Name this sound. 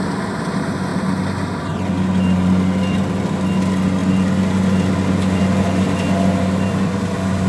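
combine harvester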